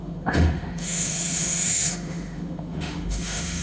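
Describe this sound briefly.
Small steering servo on a homemade RC tractor whirring in about three short runs as it swings the front wheels left and right, over a steady low hum.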